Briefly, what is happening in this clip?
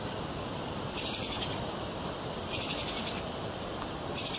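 Treeshrew (Tupaia) calling.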